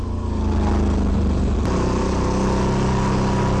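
Loud Can-Am Renegade 800R ATV with its Rotax V-twin engine running under way, its pitch easing off in the first second, then climbing steadily toward the end as the throttle is opened.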